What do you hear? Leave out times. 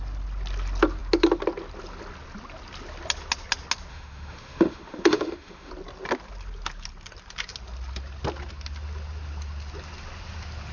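A hand tool tapping and chipping at oysters on rock.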